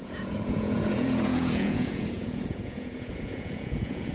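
A motor vehicle passing close by: its engine swells to a peak about one and a half seconds in, then fades away.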